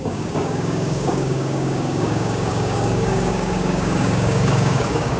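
A vehicle's motor running with a steady low hum that swells slightly and stops about five seconds in.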